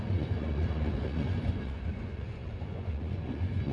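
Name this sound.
train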